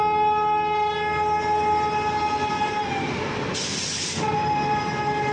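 Electric locomotive's air horn sounding a long blast of two notes together, stopping about two and a half seconds in. A brief hiss follows, then the horn sounds again from about four seconds in.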